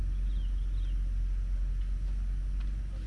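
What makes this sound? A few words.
wind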